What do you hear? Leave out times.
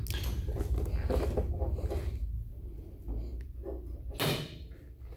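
Handling noise from a handheld camera being carried around.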